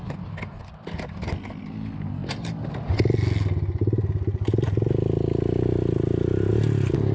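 Kawasaki KLX110 pit bike on gravel: scrapes and clatter as the bike is handled and stood up, then about two and a half seconds in its small four-stroke single engine comes in loud under throttle and keeps running steadily as the bike pulls away.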